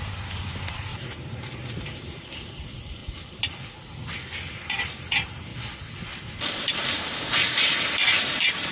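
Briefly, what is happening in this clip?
Pork belly sizzling in a black wok-style pan on a camping gas burner.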